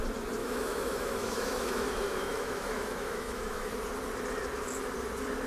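Steady hum of a honey bee colony over an opened wooden hive and the comb frame being lifted from it.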